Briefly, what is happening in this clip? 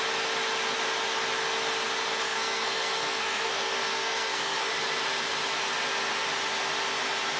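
CNC router spindle running with a steady whine as its bit carves letters into a white-faced board, over the rush of a dust-extraction vacuum drawing through a hose at the spindle.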